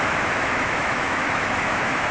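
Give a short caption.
A steady, loud rushing noise that runs on without a break or change.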